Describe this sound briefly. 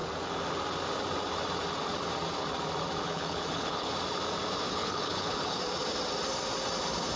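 Off-road vehicle's engine running steadily while climbing a dirt trail, its pitch slowly rising and falling, with a steady noisy hiss beneath it.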